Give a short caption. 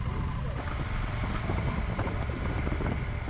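Motorcycle running steadily at road speed, with a heavy, steady wind rumble over the microphone of the camera riding on the bike.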